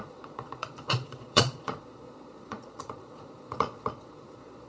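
Irregular small clicks and taps of hands handling a racing drone's blue plastic propeller and frame, with the loudest knock about one and a half seconds in.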